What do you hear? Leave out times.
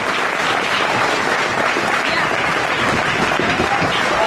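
Theatre audience applauding, with steady, dense clapping.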